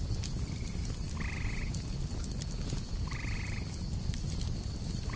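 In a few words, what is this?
campfire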